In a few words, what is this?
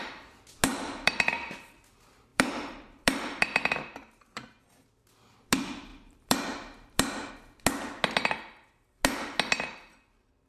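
hammer on anvil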